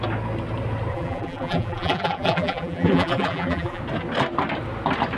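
JCB 3DX backhoe loader's diesel engine running steadily under load while its bucket tears out a tree stump, with irregular cracks and crunches of roots and soil breaking, most of them in the second half.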